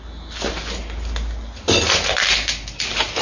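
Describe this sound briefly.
Footsteps crunching over a debris-strewn floor, with irregular cracks and clinks of rubble and broken material underfoot.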